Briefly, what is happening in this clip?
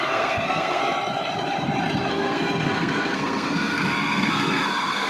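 Massey Ferguson tractor's diesel engine running under load as it pulls a five-tine cultivator through the soil.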